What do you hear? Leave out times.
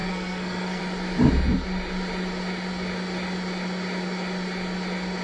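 Hot air rework station blowing steadily at about 100 °C, a constant fan whir with a steady hum, warming a plastic earbud housing to soften its glue.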